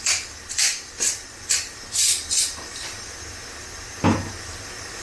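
Hand pepper mill grinding peppercorns, about six short crunchy twists roughly two a second that stop a little before halfway, then a single thump about four seconds in.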